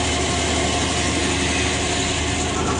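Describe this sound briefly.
Circular sawmill running, its large blade sawing through an ash log as the carriage feeds it: a loud, steady machine noise.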